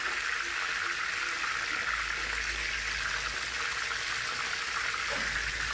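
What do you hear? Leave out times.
Chicken pieces deep-frying in hot oil in a pan: a steady sizzle of bubbling oil.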